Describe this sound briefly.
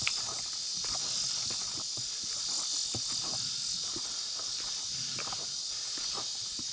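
Footsteps of hikers on a trail, irregular scuffs and knocks, over a steady high-pitched insect chorus.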